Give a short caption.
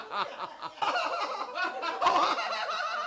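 Hearty laughter.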